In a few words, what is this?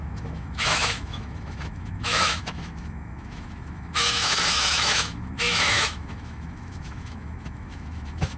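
chainsaw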